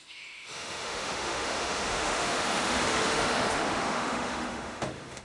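A motor vehicle drives past. Its noise swells over a couple of seconds and fades away again.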